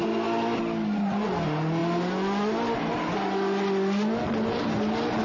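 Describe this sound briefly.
Drift car engine, heard from inside the cabin, revving up and down over and over through a tandem drift, with tyre squeal.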